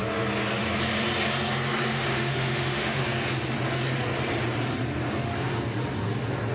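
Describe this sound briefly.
A pack of USRA B-Modified dirt-track race cars running laps, their V8 engines a loud, continuous drone whose pitch rises and falls as the cars accelerate and back off around the oval.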